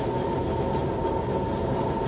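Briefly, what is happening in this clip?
Tram running along street track, heard from the driver's cab.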